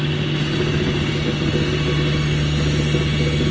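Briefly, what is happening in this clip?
Steady low hum of an electric train at the station.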